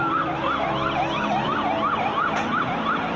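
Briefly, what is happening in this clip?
Several emergency vehicle sirens sounding at once.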